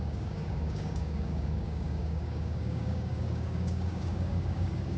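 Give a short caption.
Cabin noise of a Zhong Tong articulated bus with a Doosan GL11K CNG engine and Allison automatic gearbox under way.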